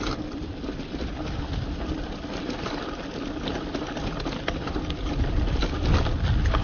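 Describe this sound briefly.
Mountain bike riding over a loose dirt and sand trail: continuous tyre and drivetrain noise with a low rumble, and a few sharp knocks and rattles from bumps along the way.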